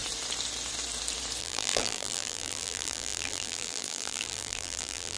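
Seasoned fish fillets frying in hot olive oil in a nonstick frying pan, a steady sizzle that swells briefly about two seconds in.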